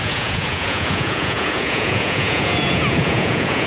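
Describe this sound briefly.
Surf washing in over a shallow sandy beach, a steady rushing of waves, with wind buffeting the microphone as a heavy low rumble.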